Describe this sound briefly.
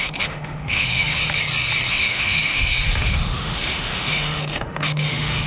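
Click-and-pawl fly reel (a Speyco) buzzing as the spool turns fast while an American shad is played on the line.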